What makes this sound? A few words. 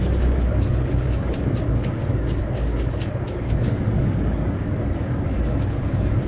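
scissors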